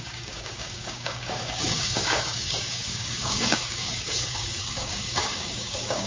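Crushed garlic sizzling in hot soybean oil in a metal pot, stirred with a spatula that scrapes against the pot. The sizzle grows louder about two seconds in.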